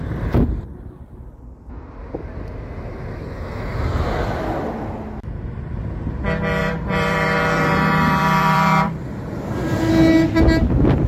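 A truck's engine running as it approaches, then a truck horn blasting for about two and a half seconds, briefly broken near its start, and a second, shorter horn note as the truck passes close.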